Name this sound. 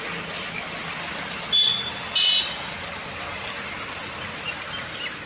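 car engine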